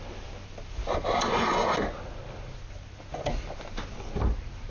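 Bench vise being screwed tight to press a new bearing into an aluminium pump housing: a rough grinding stretch of about a second that ends in a sharp metal clack, then two lighter clicks from the vise handle.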